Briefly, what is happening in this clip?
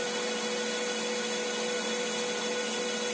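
CK6150 CNC lathe running steadily, its spindle turning a metal workpiece while a boring bar cuts the inner hole: a constant machine whir carrying several steady tones.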